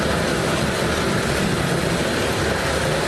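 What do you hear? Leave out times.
Steady machine noise from a stretch wrapping turntable rotating a pallet while its film is wound onto the load, running evenly throughout, mixed with factory hall hum.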